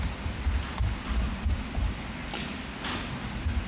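Typing on a laptop keyboard: an irregular scatter of soft key taps and low thumps.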